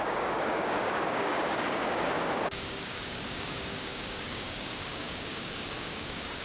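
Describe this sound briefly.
Project Nursery Lion sound soother playing its ocean-waves sound, a rush of noise that swells gradually.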